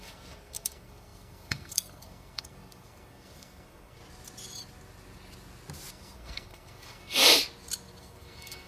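Small clicks and taps of suspension fork parts being handled and fitted together by hand, with a sharp click about one and a half seconds in and a brief, louder rasping noise near the end.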